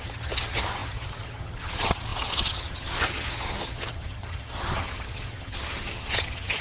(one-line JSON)
{"title": "path of seasons, Piramida, Maribor - ice-crystal", "date": "2013-12-18 20:31:00", "description": "white fog, full moon, meadow covered with frozen carpet", "latitude": "46.57", "longitude": "15.65", "altitude": "385", "timezone": "Europe/Ljubljana"}